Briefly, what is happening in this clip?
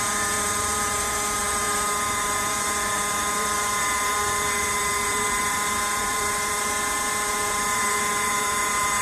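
CNC router spindle running with a steady high whine as its bit mills a relief into a foam block.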